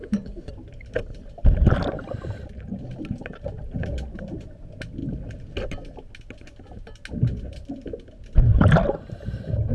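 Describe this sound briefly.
Underwater scuba breathing.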